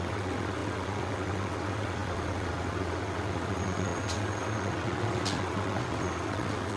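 Air fryer running with a steady low hum and fan noise. There are a few faint ticks about four and five and a half seconds in.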